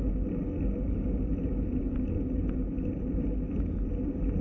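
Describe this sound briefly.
Steady low rumble of wind and road noise on a bicycle-mounted camera's microphone while riding along with a group of cyclists.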